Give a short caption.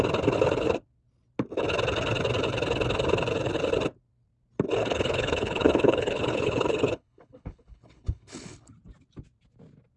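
Metal bottom of a faucet cartridge rubbed back and forth on a wet sharpening stone: steady scraping in five long spells with short breaks, as the corroded sealing surface is polished smooth.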